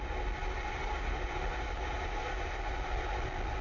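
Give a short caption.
Starhopper's single Raptor methane rocket engine firing at liftoff: a loud, steady rumble and roar that sets in suddenly and holds without a break.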